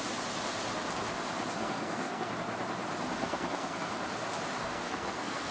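A steady rushing noise with no change or distinct events.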